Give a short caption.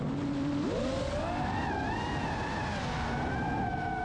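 GEPRC Mark 5 FPV quadcopter's motors and propellers whining.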